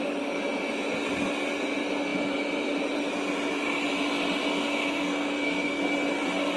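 Roborock S7 MaxV Ultra robot vacuum running as it cleans across a rug: a steady whir of its suction fan with a low hum and a thin, steady high whine.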